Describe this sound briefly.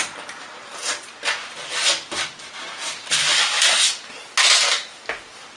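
Utility knife scraping and peeling the face paper off drywall around a patch hole.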